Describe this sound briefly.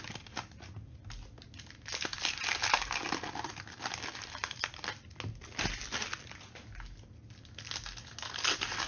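Foil-wrapped Panini Recon basketball card packs being torn open and their wrappers crinkled, in repeated crackly bursts, with cards handled and stacked between them.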